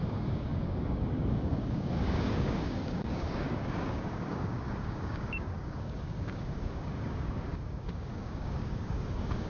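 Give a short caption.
Sea waves surging and washing against the shore, with wind noise on the microphone.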